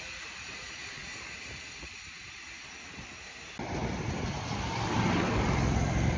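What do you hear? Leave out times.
Union Pacific Big Boy 4014 and 2-10-2 No. 5511 steam locomotives rolling slowly past at close range, with steam hissing and their wheels and running gear working on the rail.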